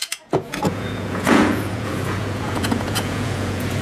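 Quick brush strokes scrubbing the old drill's aluminium housing, then a steady low hum under a faint scratchy hiss, with one sharp knock about one and a half seconds in.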